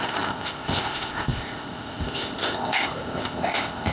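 A few light knocks and clicks from a plastic hula hoop being picked up and handled, the sharpest one about three seconds in.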